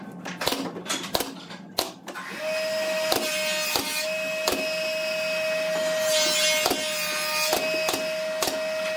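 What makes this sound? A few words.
nail gun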